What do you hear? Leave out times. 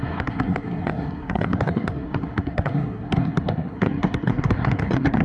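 Fireworks going off in a dense barrage.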